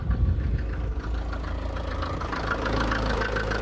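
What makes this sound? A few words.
diesel engine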